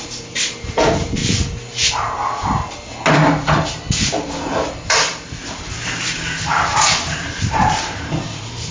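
Irregular knocks and bumps as a long tube is manoeuvred and set down in a small room, with a dog barking now and then.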